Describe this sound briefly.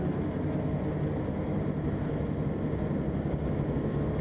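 Volvo B10BLE single-decker bus's rear-mounted six-cylinder diesel engine running under way, heard from inside the passenger saloon.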